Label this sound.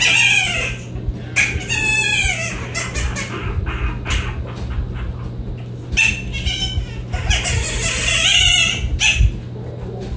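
puppy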